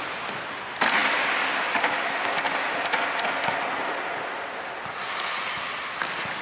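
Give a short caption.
Basketballs bouncing and knocking during shooting drills, a scatter of short sharp thuds over a steady background noise.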